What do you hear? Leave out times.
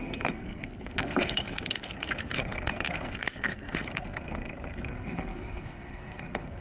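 Bicycle rolling along a paved path: a low rumble with frequent sharp rattles and clicks from the bike jolting over bumps.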